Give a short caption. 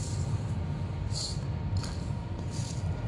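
Light metallic clicks and clinks from small metal parts being handled and fitted at an electric scooter's folding hinge, with a few brief scraping sounds, over a steady low background rumble.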